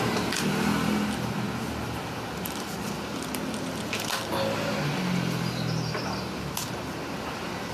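Plastic clicks and knocks of a pressure-washer lance being pushed and twisted onto its trigger gun's connector: several sharp clicks, the loudest about halfway through, over a faint low hum.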